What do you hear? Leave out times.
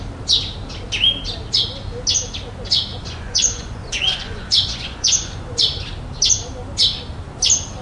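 Eurasian tree sparrows chirping while feeding.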